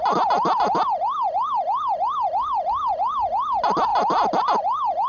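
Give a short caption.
Pac-Man arcade game sounds.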